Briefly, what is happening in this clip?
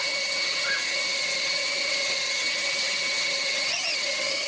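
Mobula tiny-whoop FPV drone's small brushless motors whining steadily in flight.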